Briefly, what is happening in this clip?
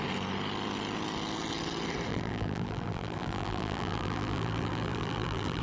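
Heavy vintage truck engines running as the trucks pull away and drive past. The engine note changes pitch a few times.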